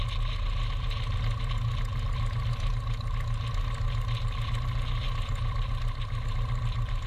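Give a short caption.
Light aircraft's piston engine running at a steady idle, an even low rumble that holds level throughout with no revving.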